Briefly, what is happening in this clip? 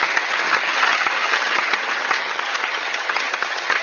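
Audience applauding steadily, a dense even clapping that holds its level throughout.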